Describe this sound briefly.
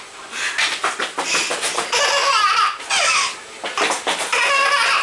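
A toddler laughing hard: high-pitched belly laughs in repeated bouts, with short breaks for breath in between.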